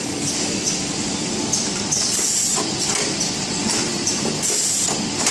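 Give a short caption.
Automatic hardcover case-making machine running at production speed.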